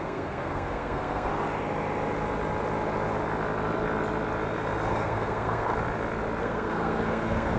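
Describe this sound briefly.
Motor scooter's engine running steadily under way, its pitch drifting gently up and down as the speed changes.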